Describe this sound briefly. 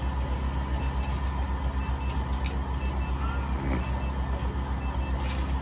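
Steady electrical hum from running equipment.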